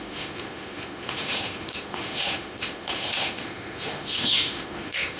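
Metal spoon clinking and scraping against a plate of fried noodles while eating, in short scattered strokes, with one sharp clink a little past five seconds in.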